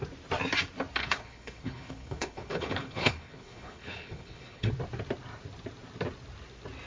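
Irregular clicks and knocks of a rotisserie spit loaded with a whole chicken being worked into its sockets inside an Ultrean air fryer oven, with a couple of duller thuds.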